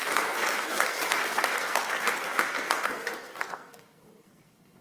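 Audience applauding, a dense patter of hand claps that dies away about four seconds in.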